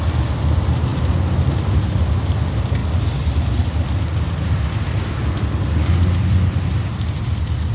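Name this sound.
grill sizzle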